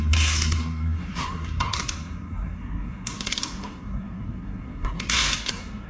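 Ratchet wrench on the crankshaft bolt clicking in several short bursts as the engine is turned over by hand, stepping the degree wheel round to find top dead centre. A low steady hum fades out in the first second or so.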